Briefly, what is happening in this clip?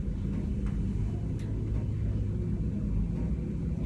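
Steady low room hum and rumble with no distinct events.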